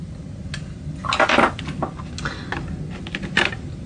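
Light clicks and clatter of small plastic makeup items being handled, with a louder quick cluster of clicks about one and a half seconds in.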